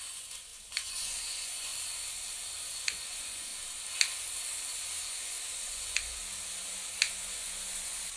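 Beef top blade (부챗살) slices sizzling on a small tabletop grill's hot grate, a steady frying hiss. About six sharp clicks are spread through it as metal tongs and kitchen scissors work the meat.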